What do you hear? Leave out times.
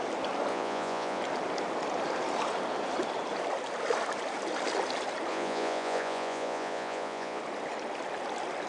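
Large, fast-flowing river rushing over shallow rapids: a steady, even rush of water, with small splashy ticks here and there.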